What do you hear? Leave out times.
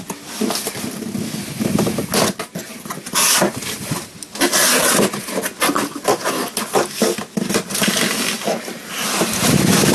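A taped cardboard shipping box being cut open with a knife and pulled apart: irregular scraping and tearing of packing tape and cardboard, with sharp knocks and rustles as the box is handled and its flaps are opened.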